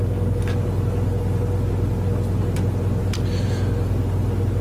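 Steady low hum with a few faint clicks scattered through it.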